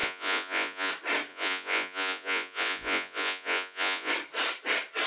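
Rapid, forceful rhythmic breathing, with sharp inhales and exhales alternating at about three breaths a second, paced to a kundalini yoga reach-and-grab arm movement.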